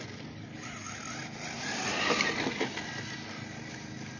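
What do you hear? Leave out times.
Kyosho Fazer MK2 radio-controlled car's electric motor whining, rising and falling in pitch as the car speeds up and slows, over its tyres on rough asphalt.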